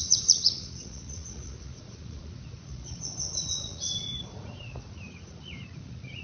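A songbird singing: a quick run of high, down-slurred notes about a second long near the start and again about three and a half seconds in, followed by softer, lower chirps.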